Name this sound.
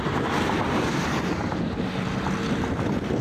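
wind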